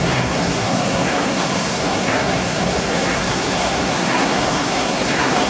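Offset printing press running: a steady loud mechanical hiss and hum, with a faint regular beat about once a second.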